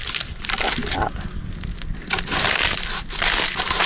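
Small campfire of sticks crackling, with irregular sharp pops.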